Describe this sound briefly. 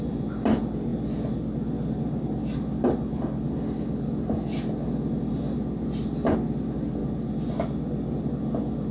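Utensil stirring stiff cookie dough in a stainless steel mixing bowl.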